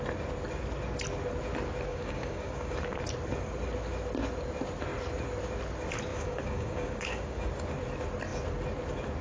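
Close-miked chewing of fresh fruit, with soft wet mouth clicks and smacks every second or so.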